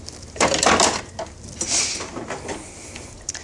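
A metal muffin tin and a freezer drawer being handled: a cluster of knocks and clatter about half a second in, then a brief soft rush.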